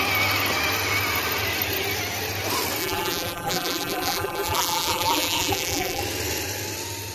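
Electric motors and gear trains of 1/10-scale RC rock crawlers whining as they crawl over rocks, the pitch wavering up and down with the throttle. It gets quieter near the end.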